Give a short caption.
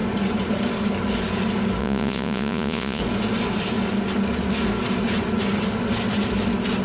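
A steady machine hum runs unchanged throughout, with the light crinkling of thin plastic food-prep gloves as the hands knead and shape raw minced-meat patties.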